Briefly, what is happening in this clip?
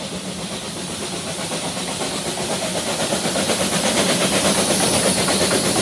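Narrow-gauge steam locomotive approaching, its running noise growing steadily louder as it nears.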